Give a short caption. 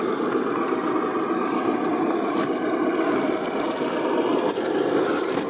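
A 1/10-scale RC crawler's 550 brushed electric motor and gearbox whining, rising and falling in pitch with the throttle, while its tyres scrape and crunch over loose rocks.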